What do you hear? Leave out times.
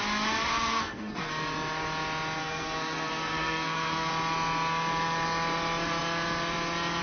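Skoda Octavia vRS land-speed car's turbocharged engine under full load, heard inside the cabin.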